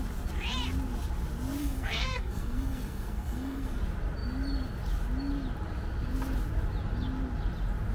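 A calico cat meowing twice, a short meow about a second in and a longer one soon after.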